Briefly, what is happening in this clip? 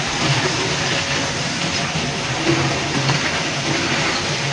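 Steady mechanical running noise of workshop machinery.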